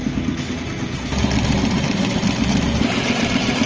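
Juki sewing machine stitching through layered fabric blocks: the motor running with a fast, even needle clatter, a little louder from about a second in.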